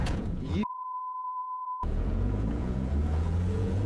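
Loud rumble of a van driving fast, cut off about a second in by a steady high edited-in bleep tone lasting just over a second, with nothing else heard under it. After the bleep the van's engine runs on, its pitch slowly rising as it gathers speed.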